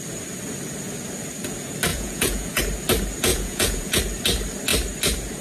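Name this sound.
hammering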